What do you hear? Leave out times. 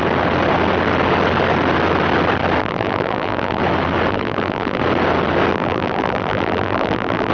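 Cessna Skylane's piston engine and propeller running steadily in cruise flight: a constant low drone with wind rushing over the microphone.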